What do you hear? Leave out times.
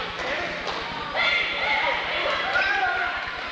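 A basketball being dribbled and bouncing on a hardwood gym floor during live play, with crowd shouts and chatter throughout.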